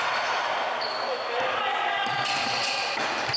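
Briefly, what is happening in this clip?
Sound of a basketball game in a gym: a basketball bouncing on the wooden court, short sharp squeaks and knocks, and indistinct shouting voices, all echoing in the hall.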